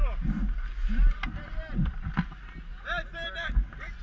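Children's and adults' voices talking and calling out, with a higher-pitched call about three seconds in. Under them is a low wind rumble on the camera microphone, and a few sharp knocks sound in the middle.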